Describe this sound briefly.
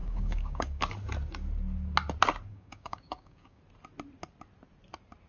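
A cutter blade slowly sawing through a thin plastic curd cup, making irregular scratchy clicks and crackles as it goes.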